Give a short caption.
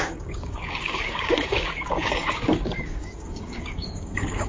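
Water splashing in several separate bursts as a hooked tarpon thrashes at the surface beside a small boat.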